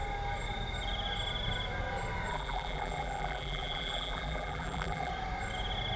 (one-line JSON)
{"title": "Mission school guest house, Chikankata, Zambia - Chikankata school grounds at night", "date": "2018-09-04 21:40:00", "description": "listening out in to the night from the garden of the guest house; some festivities going on in the school grounds... we are spending just one night here as guests of Chiefteness Mwenda; it's a long journey out here; you can hardly make it back and forth in a day to Mazabuka...", "latitude": "-16.23", "longitude": "28.15", "altitude": "1253", "timezone": "Africa/Lusaka"}